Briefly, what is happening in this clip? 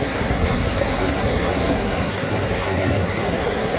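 Steady rushing noise of river water, with a low steady hum underneath.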